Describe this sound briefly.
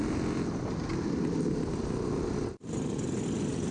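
Vintage Jawa motorcycle engine running under way, heard from the bike itself as a steady low drone.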